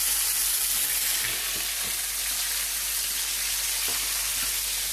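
Marinated chicken tikka boti strips sizzling in hot oil in a frying pan: a steady hiss that eases slightly after about a second, with a few faint pops.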